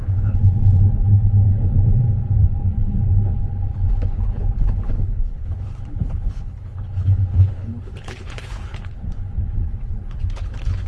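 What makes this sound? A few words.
paper wrapping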